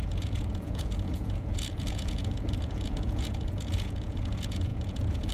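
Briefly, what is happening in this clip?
Car driving on a gravel road, heard from inside the cabin: a steady low rumble of engine and tyres on loose gravel, with scattered small clicks and rattles.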